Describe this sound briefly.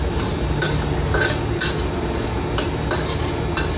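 Metal spatula clanking and scraping against a wok as noodles are stir-fried.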